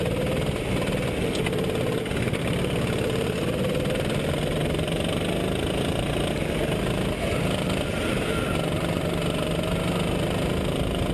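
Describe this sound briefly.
Go-kart engine running hard on track, heard from a camera mounted on the kart, with steady wind and road noise over the microphone.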